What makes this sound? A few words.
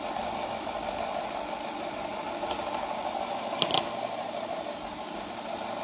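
hand mixer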